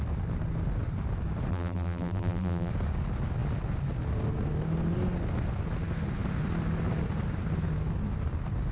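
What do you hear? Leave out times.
Mazdaspeed3's turbocharged 2.3-litre four-cylinder engine working hard on an autocross run, its note rising and falling as the car accelerates and slows through the cones. Heavy wind rush buffets the microphone, mounted outside on the car's door.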